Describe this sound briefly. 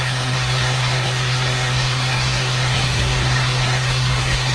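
12-valve Cummins 5.9-litre inline-six diesel running steadily at idle on its first start after a new fuel system was fitted.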